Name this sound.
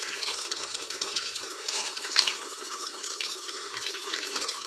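faucet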